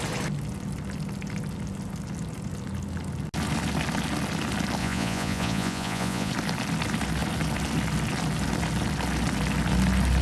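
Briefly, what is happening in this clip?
Chicken stock simmering in a cast-iron skillet around browned chicken pieces and onions, a steady bubbling with crackling sizzle.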